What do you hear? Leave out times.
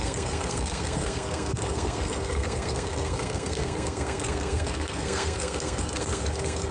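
Caramelized apple slices frying softly in a pan as cake batter is poured over them, a faint steady sizzle. A few light clicks of a spoon against the metal bowl.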